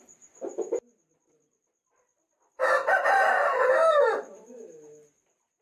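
A Kili Mookku (parrot-beak) long-tailed rooster crowing once, a loud call of about two seconds starting near the middle and trailing off with a falling tail. Before it comes a brief low sound, and crickets chirp steadily in the background.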